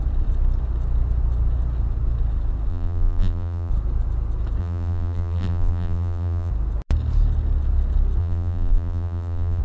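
Car interior noise picked up by a dashcam while driving at about 65 km/h on a wet road: a steady low rumble of engine and tyres, with a few faint ticks. The sound cuts out for a split second about six and a half seconds in.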